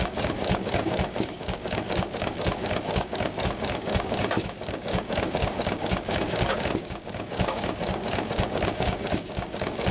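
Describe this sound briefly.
McCormick-Deering Model M 1½ hp single-cylinder hit-and-miss engine running and ticking away in a rapid, steady rhythm, dipping briefly a couple of times.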